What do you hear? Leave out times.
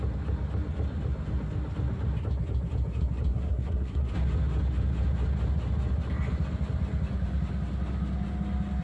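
Samsung WW90T684DLHS7 front-loading washing machine spinning and balancing its load.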